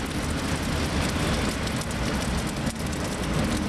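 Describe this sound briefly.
Steady rain falling on a wet stone-paved square, an even hiss of drops on the paving, with faint traffic hum underneath.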